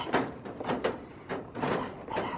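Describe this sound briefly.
Goats jostling close around the microphone: a quick, irregular run of knocks, scuffs and rustles from their heads, horns and bodies bumping and brushing past.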